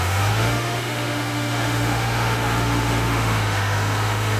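Tractor diesel engine revving up and then holding steady at high revs under load, straining to haul a loaded trolley through deep mud.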